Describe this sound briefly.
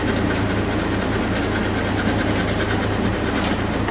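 Graphite pencil rubbing and scratching on drawing paper in steady shading strokes, over a steady low hum.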